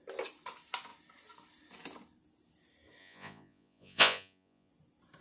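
Knife chopping carrots into chunks, a few separate cuts and knocks with gaps between them. The sharpest, loudest knock comes about four seconds in.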